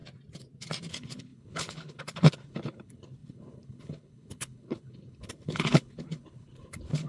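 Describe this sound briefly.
Small plastic building bricks being handled and pressed together: irregular light clicks and rubbing, with a few sharper snaps.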